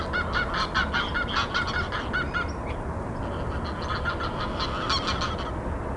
Moorlinse, Berlin-Buch, Deutschland - pond ambience at night
at night at the Moorlinse pond, heavy impact of the nearby Autobahn ring, I have hoped for wind from north/east, which would silence traffic noise... however, many bids, bats, frogs and two passing-by S-Bahn trains, among other sounds.
(SD702, DPA4060)